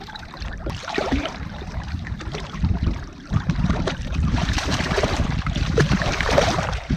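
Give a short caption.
Water sloshing and splashing against the side of a fishing kayak as a small smooth-hound is reeled up and thrashes at the surface beside the hull, in irregular bursts.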